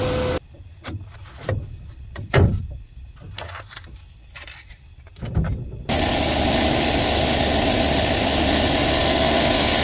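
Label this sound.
wire wheel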